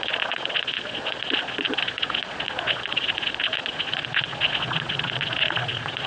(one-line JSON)
{"title": "Pilveliai, Lithuania, toadpoles feeding", "date": "2021-06-05 17:25:00", "description": "Hydrophone in the pond with toadpoles", "latitude": "55.58", "longitude": "25.59", "altitude": "132", "timezone": "Europe/Vilnius"}